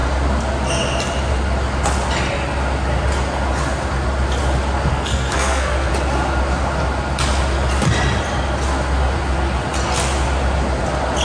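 Badminton rally: sharp racket strikes on the shuttlecock about once a second over a steady low hum, with a louder thud about seven and a half seconds in.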